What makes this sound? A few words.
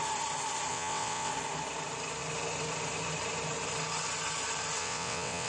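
belt sander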